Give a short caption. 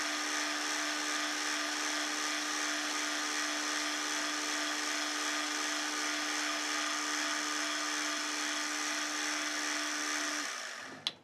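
Metal lathe running under power on a thread-cutting pass, single-pointing a 6 TPI double-start leadscrew thread.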